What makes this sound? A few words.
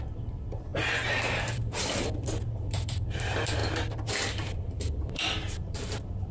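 hand tool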